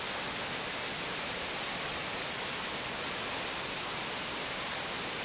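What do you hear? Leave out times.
Mountain stream rushing over rapids and small cascades between boulders: a loud, steady rush of whitewater.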